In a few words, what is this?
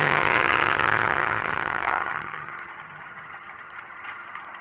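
car engine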